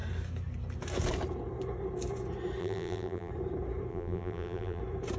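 A paint spinner turning a freshly poured acrylic coaster, the spinning stage of a fluid-art pour. There is a knock about a second in, then a steady, even hum.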